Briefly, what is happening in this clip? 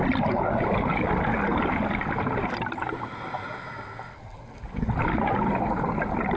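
Scuba diver's exhaled air bubbling out of a regulator underwater, heard as two long breaths out.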